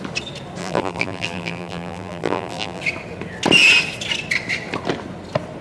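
Tennis ball being bounced and struck on a hard court. A few sharp, separate pops are followed by the loudest crack a little past halfway as the serve is hit, then racket hits of the rally near the end.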